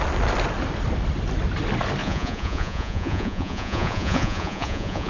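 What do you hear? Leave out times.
Wind buffeting the microphone over water sloshing against a boat's hull, with a few faint light ticks.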